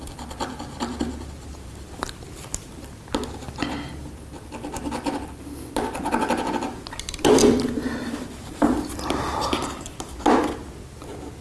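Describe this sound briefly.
A metal tool tip scraping over the back panel of a Huawei Nova 3i phone in a scratch test, in many short, uneven strokes broken by small clicks.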